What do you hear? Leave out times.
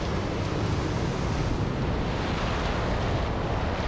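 Sea surf breaking and washing up a pebble beach in a steady rush, with wind buffeting the microphone.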